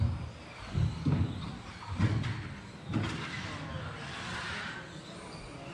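1/10 scale 2WD electric off-road RC buggies racing on astroturf: high motor whines rising and falling as they accelerate and brake, with several dull thuds scattered through.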